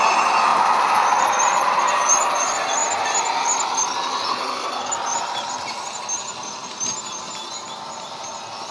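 Model locomotive's ESU LokSound EMD 8-645 diesel engine sound, played through a small megabass speaker in the model, passing close and then fading as the train pulls away. The wagons' wheels click steadily over the model track.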